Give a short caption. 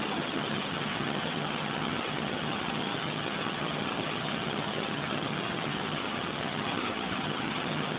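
Water of a stream rushing steadily over rocks, a constant loud hiss with no pauses.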